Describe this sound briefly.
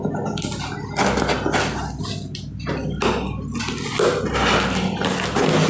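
Cardboard shipping parcel being handled while scissors pick at and cut its packing tape: irregular rustles, scrapes and small clicks.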